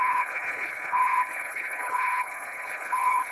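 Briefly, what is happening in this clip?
CHU time signal station on 3330 kHz shortwave, received on an Icom IC-R8500 in upper sideband.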